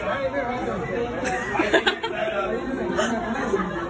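Chatter of several people's voices in a large, echoing indoor space, with a brief knock about two seconds in.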